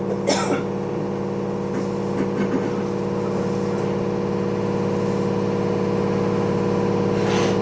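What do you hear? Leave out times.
Kintetsu 8800 series field-phase-control electric train standing at a station, its onboard equipment humming steadily.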